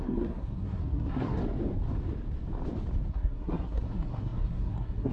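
Wind buffeting the microphone at speed, with a scraping swell from edges cutting through packed, chopped-up snow about once a second as the rider turns down the slope.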